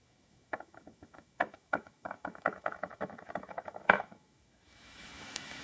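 Small plastic toy animal figures hopped along a wooden tabletop by hand: a quick run of light taps and clicks, ending in a sharper knock about four seconds in. Then a steady soft rustling hiss from the camera being handled as the view swings across the toys.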